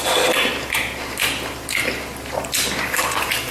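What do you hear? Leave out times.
Close-up eating sounds: a man biting and chewing braised pork rib meat off the bone, with many irregular short mouth clicks and a couple of louder bouts of chewing.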